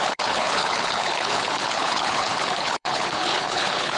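Steady hiss of rain and a distant outdoor crowd, with no speech. The sound cuts out abruptly twice, about a third of a second in and at about three seconds, where the recording has been edited.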